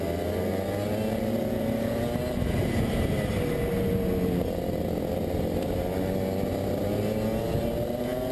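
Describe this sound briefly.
Single-cylinder Rotax two-stroke kart engine heard on board, its pitch rising and falling again and again as it revs out and drops back through the laps.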